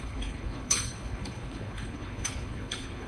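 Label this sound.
chopsticks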